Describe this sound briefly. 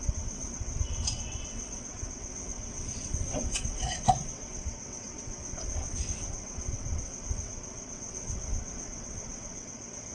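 A cricket trilling steadily on one high, finely pulsed note. Over it come a few short clicks and knocks as the fog lamps and their metal brackets are handled.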